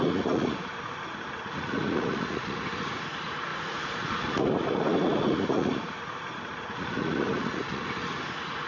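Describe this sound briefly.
Kubota M6040SU tractor's diesel engine working under heavy load as the tractor pushes through deep mud.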